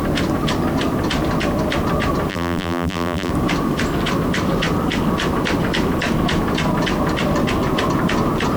lemmer, vuurtorenweg: marina - the city, the country & me: marina berth
wind blows through sailboat masts and riggings
the city, the country & me: june 21, 2011
Lemmer, The Netherlands, 21 June 2011, ~11:00